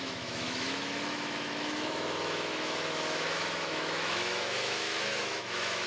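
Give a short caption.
Lifted Ford short-bed mud truck's V8 on open headers revving hard while it churns through a mud pit, the engine note rising and falling.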